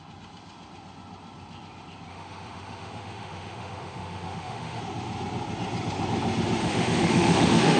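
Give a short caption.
An express train hauled by a WDM3D ALCO diesel locomotive runs through the station at speed.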